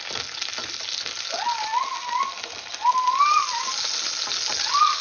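Beef rump roast searing in a hot frying pan, the fat sizzling steadily. A wavering whistle-like tone rises and falls over it three times.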